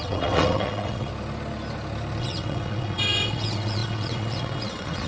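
Mahindra 585 DI tractor's four-cylinder diesel engine idling steadily, with a short horn toot a little past halfway through.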